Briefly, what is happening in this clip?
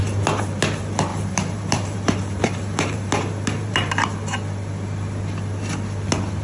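A knife cutting a baked orange cake in a metal cake pan.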